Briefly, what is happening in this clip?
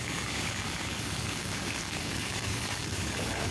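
Tea kettle on a wood stove at the boil, steam hissing steadily.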